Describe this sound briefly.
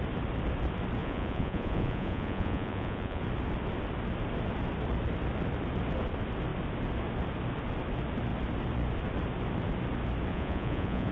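Audio channel of an FPV racing drone's analog video feed: loud, steady rushing noise with a low hum underneath and no rise or fall in pitch.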